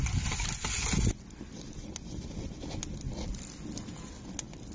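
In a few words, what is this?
wood fire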